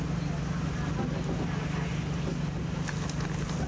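Running noise of a diesel train heard from inside the carriage: a steady low hum under a constant rushing noise.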